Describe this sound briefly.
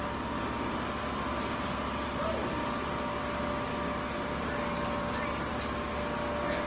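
Large barn ventilation fans running with a steady mechanical hum and a constant tone.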